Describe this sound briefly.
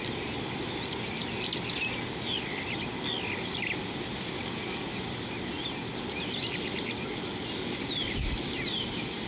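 Wild birds calling at a watering hole.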